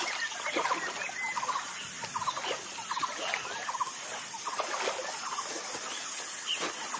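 Wild ambience of many small animals chirping, with short quick trills repeating every second or so; a soft splash of water near the start.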